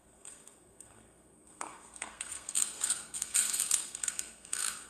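Bow drill being worked: the wooden spindle is driven back and forth in the fireboard with a rhythmic wood-on-wood squeaking scrape at each stroke. It starts about two seconds in and gets louder with each stroke.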